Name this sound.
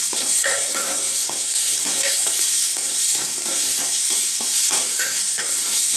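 frying onions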